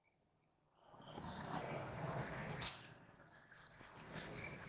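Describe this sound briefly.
Male olive-backed sunbird (sogok ontong) singing.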